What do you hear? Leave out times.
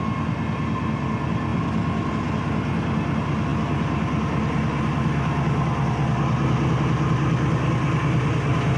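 GEU-40 diesel-electric locomotive's engine running as it slowly pulls a loaded freight train away from a stand.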